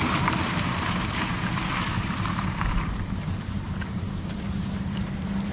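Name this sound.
wind noise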